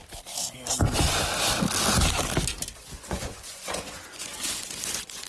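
Clear plastic wrapping crinkling and rustling as a ceiling fan motor is handled and turned. Two louder handling bumps come about one and two seconds in, and the crinkling thins out near the end.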